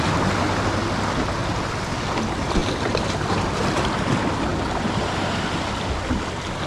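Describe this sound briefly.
Ocean surf washing and breaking against the stone blocks of a jetty.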